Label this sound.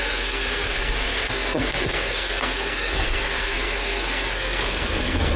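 running water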